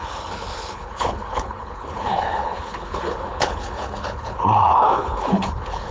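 A person breathing hard, out of breath from crawling out of a tight mine hole, among scattered knocks and scrapes of loose rock and gear, with one loud gasp about four and a half seconds in.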